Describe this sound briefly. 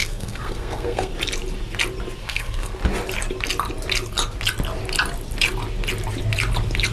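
Close-up chewing of rice and fish curry eaten by hand, with wet smacking and clicking mouth sounds throughout.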